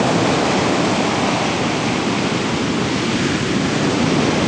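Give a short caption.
Ocean surf breaking and washing up a sand beach: a steady rush of water.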